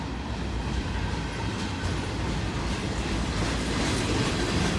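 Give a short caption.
Freight train cars rolling past close by.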